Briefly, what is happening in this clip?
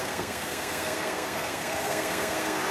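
Several moped engines running, one ridden across the road, over a steady hiss of street noise.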